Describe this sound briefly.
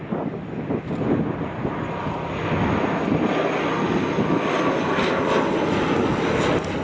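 Bombardier Dash 8 Q400 turboprop on final approach and landing: a steady low propeller drone under engine noise that grows louder as the aircraft passes close, with a faint high whine slowly falling in pitch.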